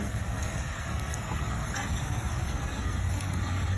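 Steady low rumble with a faint hiss of outdoor background noise, with no distinct event standing out.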